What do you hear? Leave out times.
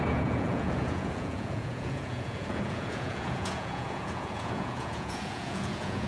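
Automatic net-weight bucket-filling line for lubricant oil running, with a steady mechanical rumble and rattle as the buckets are moved along the roller conveyor.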